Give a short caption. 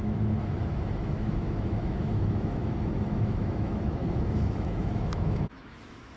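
Steady road and engine noise inside a moving Chevrolet's cabin, a low rumble.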